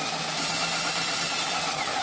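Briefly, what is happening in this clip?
Drill turning a hole saw through the plastic wall of a tool box: a steady motor whine over the cutting noise. It is driven gently as the saw breaks through the plastic.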